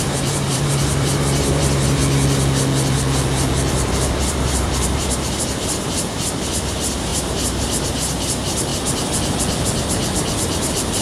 金樽遊憩區, Donghe Township - Cicadas sound
Cicadas sound, Sound of the waves, Traffic Sound
Zoom H2n MS +XY
Taitung County, Donghe Township, 花東海岸公路113號, 8 September